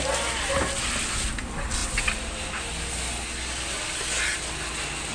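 Garden hose spray nozzle spraying water in a steady hiss, rinsing a small dog and splashing onto a plastic floor grate.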